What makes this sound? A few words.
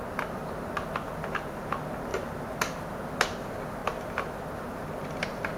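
drone remote control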